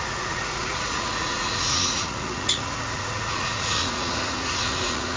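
Small bench grinder running steadily with an engine piston pressed against it, an even motor hum under a scrubbing hiss with a few brief louder scrapes. It only sounds like he is pushing hard: the grinder has little power, so it is barely loaded.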